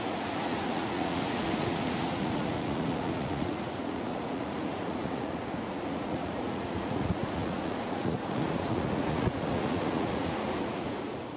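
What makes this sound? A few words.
ocean surf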